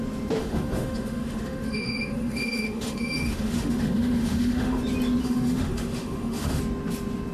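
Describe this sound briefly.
Duewag/Kiepe B80D Stadtbahn light-rail car standing at a stop, its equipment humming steadily. Two clunks come early.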